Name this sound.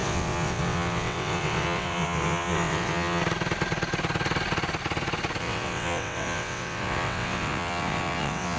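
ATV engine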